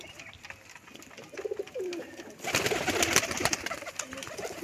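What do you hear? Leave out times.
Domestic pigeons cooing over and over in a loft.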